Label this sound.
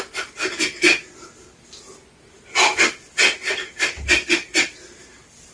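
breathing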